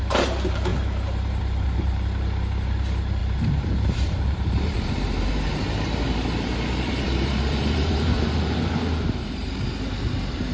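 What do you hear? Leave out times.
Mack MR garbage truck with a McNeilus rear loader.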